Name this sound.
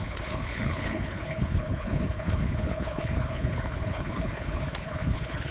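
wind noise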